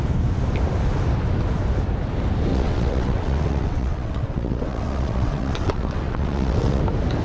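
Wind buffeting an action camera's microphone at skiing speed, a steady heavy rumble, with the hiss of skis cutting through deep powder snow and a few light ticks.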